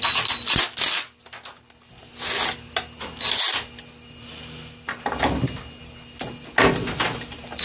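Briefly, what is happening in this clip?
Cordless impact driver hammering in short bursts on a rusted, penetrant-soaked nut clamped in a bench vise, trying to break it loose. A few scattered bursts and metal clicks come first.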